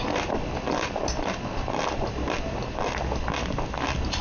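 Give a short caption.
Close-miked biting and chewing of frozen chocolate-dipped, donut-shaped sweets.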